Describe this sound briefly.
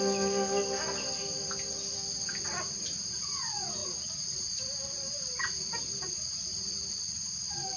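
Steady high-pitched chorus of crickets or other insects.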